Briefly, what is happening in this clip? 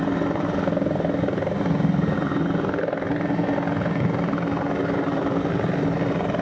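Helicopter hovering low over the water, its rotor and turbine engine running loudly and steadily.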